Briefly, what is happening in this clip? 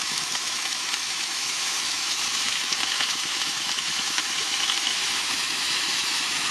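Chicken, cabbage, asparagus and mushrooms sizzling on a hot teppanyaki griddle plate: a steady frying hiss with fine crackles.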